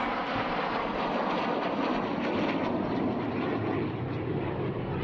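Jet engines of a pair of MiG-21 fighters flying past: a steady rushing noise whose high hiss slowly dulls as they pass.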